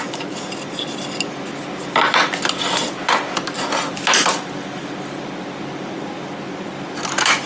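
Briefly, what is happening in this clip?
Metal TV wall-mount bracket being handled against wood.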